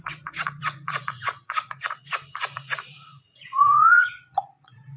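A fast run of sharp clicks, about six a second, over a low steady hum for the first three seconds. About four seconds in comes one loud whistle rising in pitch, then a short note, from an Indian ringneck parakeet close up with its owner.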